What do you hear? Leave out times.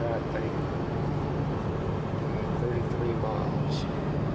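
Steady engine and road noise heard inside a vehicle cabin at highway speed, with a wavering, voice-like higher sound coming and going over it.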